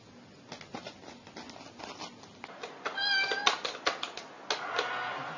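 Cat and toy cat coin bank: after faint taps, a short meow about two and a half seconds in, then a quick run of clicks and taps as the cat paws at the box. More meowing comes near the end.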